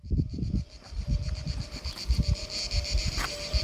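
Insects, such as crickets or cicadas, chirping outdoors in a steady, evenly pulsed high-pitched rhythm that starts about a quarter second in, over irregular low rumbles.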